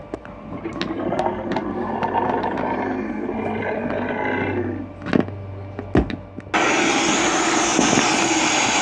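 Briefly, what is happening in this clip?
Small plastic toy figures clicking and knocking against a wooden tabletop as they are moved about by hand.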